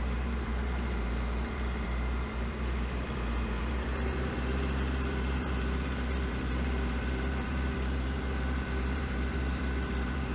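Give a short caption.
Kubota L4701 tractor's diesel engine running steadily under load while pushing snow, heard from the operator's seat.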